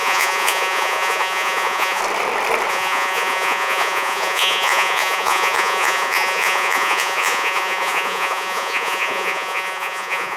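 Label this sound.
applause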